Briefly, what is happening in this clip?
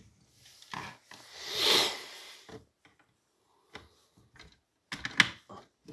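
Clicks, knocks and rubbing as plastic housing parts of a Partner 410 chainsaw are handled and worked with a screwdriver.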